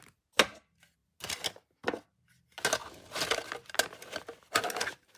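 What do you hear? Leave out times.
Handling noise from a fabric bag and fingerboards being moved around: crinkling and rustling with many small knocks and clicks, in bursts with short pauses.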